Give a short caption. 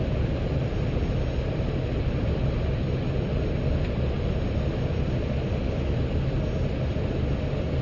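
Steady low rushing noise inside the flight deck of an Airbus A320 on final approach: airflow and engine noise at constant level.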